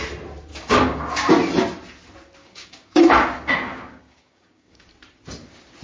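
Metal rods and other household clutter being handled and moved: a series of clattering knocks and rustles, the loudest about three seconds in, followed by a short lull and a few lighter knocks near the end.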